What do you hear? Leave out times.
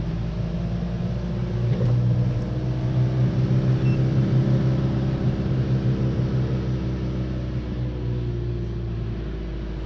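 Camping car's engine running as it drives along a town street, heard from inside the cab as a steady low hum.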